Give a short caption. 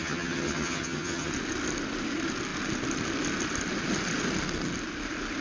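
Small electric motor of a battery-powered Magic Tracks RC car whirring steadily as it runs along plastic flex track, heard close up from a camera riding on the car.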